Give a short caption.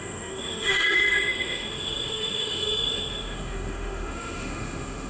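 Train wheels squealing on the rails.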